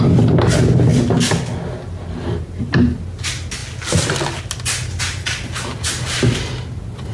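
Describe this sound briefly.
Small wooden pieces handled and set down on a workbench: scattered knocks and clatter.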